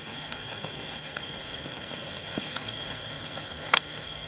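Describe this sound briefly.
Burning sparkler fizzing with a steady hiss.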